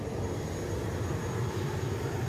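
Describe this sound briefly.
Steady low drone of a parked airliner's engines running, heard first inside the passenger cabin with murmuring passengers.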